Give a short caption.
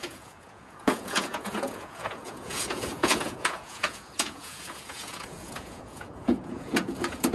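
Close handling noises of camp gear.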